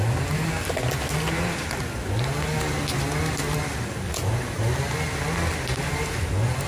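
Chainsaw running, its pitch rising and falling again and again as it is revved, with scattered sharp ticks over it.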